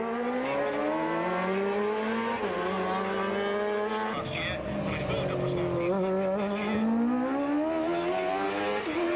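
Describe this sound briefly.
Racing sidecar outfits at full race speed, their engines revving hard. The engine notes sweep up and down with gear changes, and drop sharply each time an outfit passes close by, several times over.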